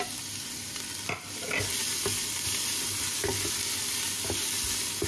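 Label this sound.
frying vegetables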